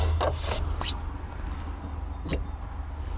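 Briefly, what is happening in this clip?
Tableware being handled on a wooden table: a plastic plate and a knife set down.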